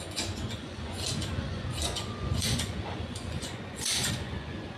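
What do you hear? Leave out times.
Scissors cutting cloth.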